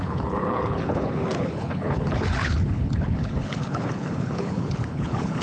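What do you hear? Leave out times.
Wind rumbling on the microphone over a small boat at sea.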